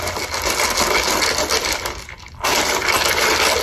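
Ice rattling in a plastic iced-drink cup as a straw stirs it: a dense, crackly clatter of ice against the plastic that pauses briefly a little past halfway, then resumes.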